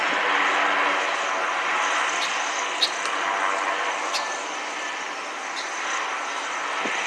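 Goodyear blimp N3A, a Zeppelin NT, droning steadily from its piston engines and propellers as it passes low overhead. A few short high clicks are heard over the drone.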